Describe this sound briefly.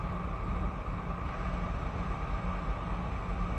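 Steady room noise, a low hum with a hiss over it, holding level throughout. No speech.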